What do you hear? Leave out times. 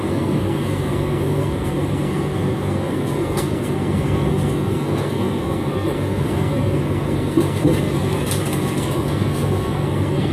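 Passenger train running at speed, heard from inside the coach.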